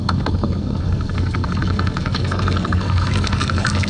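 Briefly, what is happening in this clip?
Minn Kota electric trolling motor running with a steady low hum, under water sloshing against a kayak hull and scattered knocks.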